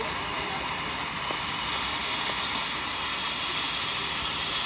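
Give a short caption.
Stage cold-spark fountains hissing steadily as they spray sparks.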